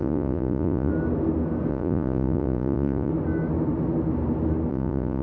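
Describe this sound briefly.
Steady drone of a BAe ATP's twin Pratt & Whitney PW126 turboprops and propellers at taxi power, heard inside the cabin: a low hum with several held tones that stays even throughout.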